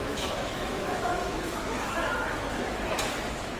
Market Sound
Captation : ZOOM H6
27 July 2022, 12:10